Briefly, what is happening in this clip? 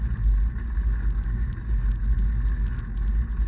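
Steady rumbling ride noise of a fatbike on a packed-snow path: the fat tyres rolling over the snow and wind on the camera microphone.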